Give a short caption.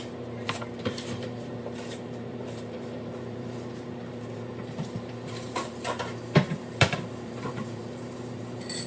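Light knocks and clicks of a jar, bread and utensils being handled on a countertop, scattered through.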